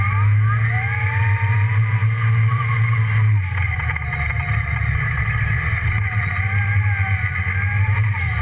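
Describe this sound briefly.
Off-road buggy engine running while the buggy drives, over a steady low drone. Its revs rise and fall several times.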